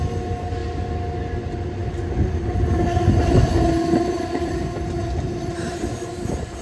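Amtrak passenger coaches rolling slowly past as the train brakes for its station stop: a steady metallic squeal from the braking wheels over the rumble of the cars, with scattered clicks as the wheels cross rail joints.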